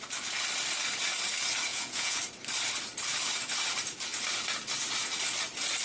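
Metal squeeze-handle flour sifter being worked, its agitator rasping against the mesh in quick repeated strokes, about two or three a second, as seasoning sifts through.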